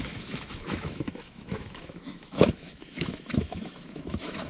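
Plastic bags and crumpled packing paper crinkling and rustling as hands dig through a cardboard box, with a sharp crunch about two and a half seconds in.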